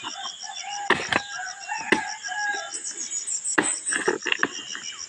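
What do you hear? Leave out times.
Machete chopping into a felled palm trunk.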